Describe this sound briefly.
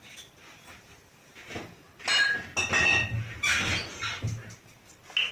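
Kitchen handling noises.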